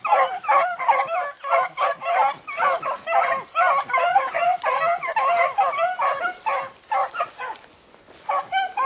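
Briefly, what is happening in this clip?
A pack of beagles baying together in full cry as they run a rabbit's trail.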